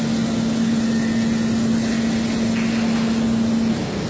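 Milking parlour machinery running: a steady mechanical noise with a low, even hum that cuts off about four seconds in.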